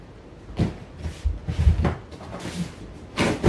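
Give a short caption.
Rummaging through cardboard moving boxes for clothes: cardboard flaps and packed things rustling, scraping and bumping in irregular bursts.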